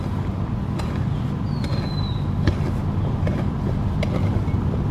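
A long-handled digging spade striking and scraping soil while backfilling around a transplanted banana plant: a few dull strikes, roughly one every second and a half, over a steady low hum. A bird gives a short falling whistle about two seconds in.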